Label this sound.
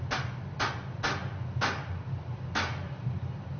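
blowpipe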